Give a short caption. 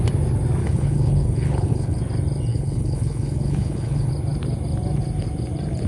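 Crickets trilling steadily at night, a fast even pulsing high tone, over a low steady hum.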